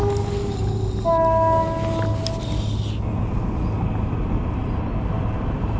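A train horn sounds two blasts of a steady multi-note chord, the second ending about two seconds in, over a low steady rumble that carries on afterwards.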